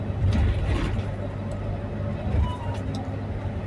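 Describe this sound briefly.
Steady low engine and road drone heard from inside a moving bus's upper deck.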